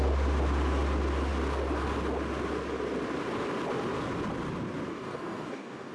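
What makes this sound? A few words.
outro sound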